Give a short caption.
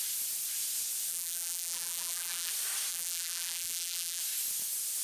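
Compressed-air gravity-feed spray gun hissing steadily as it sprays a coating onto a motorcycle fuel tank.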